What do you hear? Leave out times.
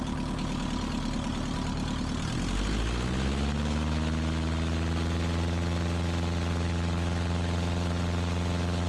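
Engine of an RLU-1 Breezy homebuilt pusher airplane running at taxi power.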